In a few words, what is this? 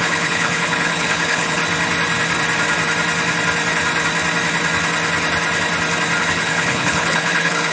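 milling machine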